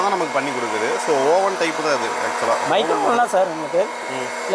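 Hot-air oil-free snack maker's blower running steadily, with a person's voice wavering in pitch over it.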